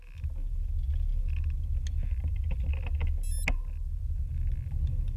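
Low, muffled wind and road rumble picked up by a bike-mounted action camera while riding, with a few light clicks and a brief high-pitched squeak nearly three and a half seconds in.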